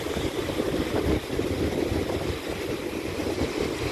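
Strong wind buffeting the microphone in a low, fluttering rumble, over surf breaking on rocks.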